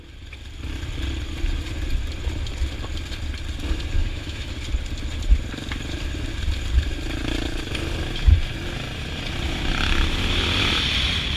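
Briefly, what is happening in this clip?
Dirt bike engine running under way on a rough trail, with wind noise and clatter from the ground.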